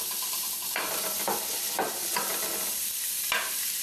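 Seasoned beef short ribs sizzling in hot oil as they are laid one by one into a pan to brown, with a steady hiss and about six sharp taps as pieces go down, the loudest near the end.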